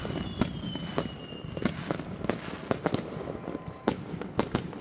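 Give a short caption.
Consumer fireworks barrage: a dense, rapid run of launch thumps and bursting cracks.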